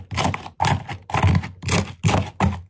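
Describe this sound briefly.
Thick slime being stretched and worked by hand, with irregular popping and clicking.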